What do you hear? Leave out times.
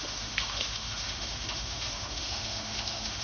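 Small stone waterfall in a garden fish pond, water trickling steadily down the rocks into the pool.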